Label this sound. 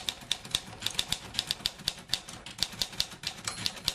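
typewriter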